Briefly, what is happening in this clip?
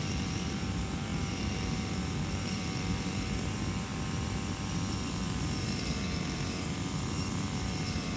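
Small engine of a brush cutter running steadily while cutting grass, its pitch wavering a little as the blade takes the load.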